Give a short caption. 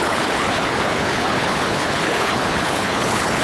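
A fast-flowing river rushing and rippling past: a steady, even wash of water noise.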